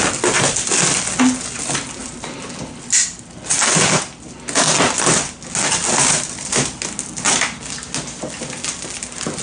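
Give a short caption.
Plastic stretch-wrap film crackling and rustling as it is torn off the roll and pressed and smoothed over a cardboard box.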